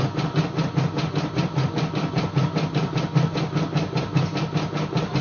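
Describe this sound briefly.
CNY E960 computerized embroidery machine stitching a design: a rapid, steady stitching rhythm over the motor's hum, with a whine that shifts up and down in pitch now and then.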